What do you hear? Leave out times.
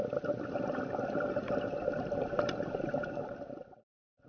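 Underwater sound of scuba breathing through a regulator, with exhaled bubbles gurgling.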